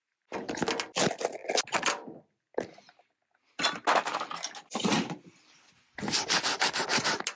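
Hand handling noise on a phone camera: fingers rubbing and scraping against the device near its microphone in four rough, scratchy bursts with short gaps between them.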